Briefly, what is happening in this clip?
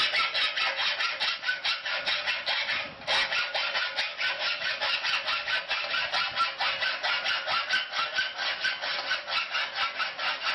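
Roll forming machine running, with metal strip being drawn through the steel forming rollers: a loud, high-pitched rapid rasping and squealing.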